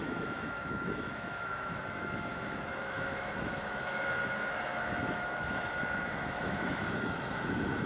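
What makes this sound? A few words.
tractor engine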